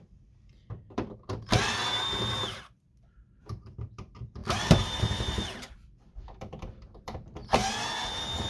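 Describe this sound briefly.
Cordless drill-driver backing screws out of a printer's frame.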